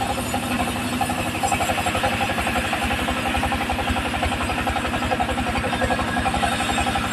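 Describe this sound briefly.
A homemade engine-driven bandsaw running while it rips a teak log: the engine drums with a fast, even pulse under the hiss of the blade cutting wood.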